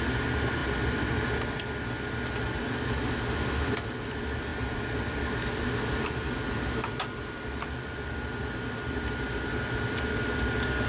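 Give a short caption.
Air purifier fan running steadily with a thin high whine, loud in the room.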